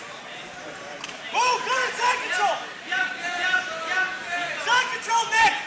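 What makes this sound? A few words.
shouting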